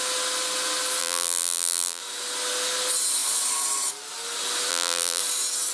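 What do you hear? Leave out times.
Electric angle grinder spinning up and cutting into the rusted steel bushing ring of a car's rear axle beam, with the grinding hiss of the disc on metal.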